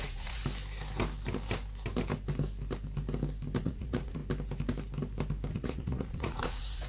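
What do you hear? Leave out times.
Black leather gloves rubbing and pressing against each other: a run of small crackling clicks.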